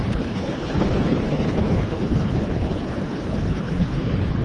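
Surf breaking on a sandy beach, mixed with wind buffeting the microphone: a steady, rumbling rush of noise.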